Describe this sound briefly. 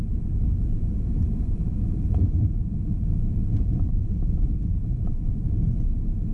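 Steady low rumble of a car driving on a city street, tyre and engine noise heard from inside the cabin.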